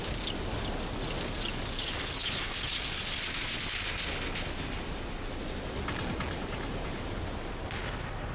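Ocean waves breaking: a loud, continuous rush of surf over a deep rumble, with hissing sprays that slide downward in pitch, most of them in the first half.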